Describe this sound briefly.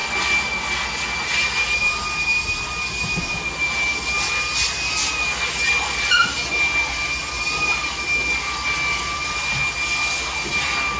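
Cordless stick vacuum cleaner running steadily with a high whine over its airflow noise, with a few sharp knocks as it is worked around the floor.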